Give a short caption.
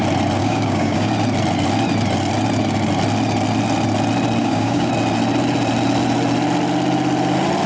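Supercharged engine of a two-wheel-drive pulling truck, running loud and steady at idle.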